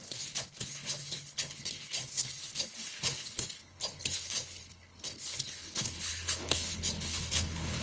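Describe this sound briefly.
Large tailor's shears cutting a thin paper pattern along a spiral line: many short snips in quick succession, with light metallic clicks of the blades.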